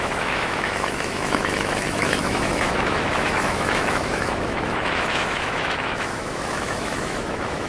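Wind rushing over the microphone while riding a 500cc 1974 Triumph Trophy, its parallel-twin engine running steadily underneath.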